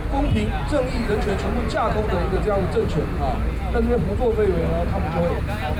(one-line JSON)
{"title": "Zhongzheng District, Taipei - Protest", "date": "2013-10-09 19:34:00", "description": "Speech, University professors and students gathered to protest, Sony PCM D50+ Soundman OKM II", "latitude": "25.04", "longitude": "121.52", "altitude": "11", "timezone": "Asia/Taipei"}